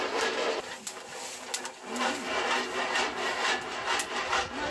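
Dry maize kernels rattling and scraping in a sheet-metal roasting box as they are stirred and shaken over a wood fire, with many scattered sharp pops.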